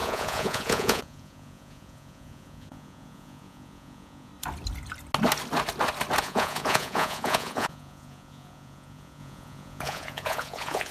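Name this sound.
rubber toy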